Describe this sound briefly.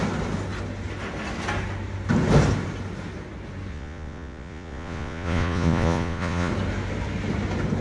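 A scrap-yard material handler's grapple tearing and crushing the steel body of an armored truck.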